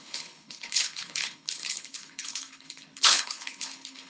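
Foil Pokémon booster-pack wrappers crinkling as the cards are handled: a run of short rustles and clicks, with one louder crackle a little past three seconds in.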